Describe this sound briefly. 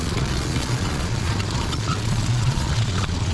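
Cubes of fried rice-flour cake (bột chiên) sizzling in oil on a wide flat griddle pan.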